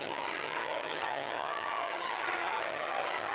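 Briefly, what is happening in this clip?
Basketball bouncing on a hardwood gym floor as it is dribbled during play, with crowd voices running underneath.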